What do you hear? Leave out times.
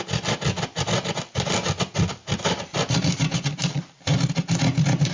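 Hand drywall jab saw cutting through drywall in rapid back-and-forth strokes.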